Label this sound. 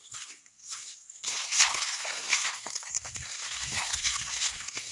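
water sloshing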